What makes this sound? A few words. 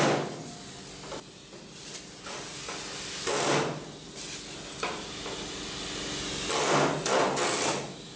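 air chisel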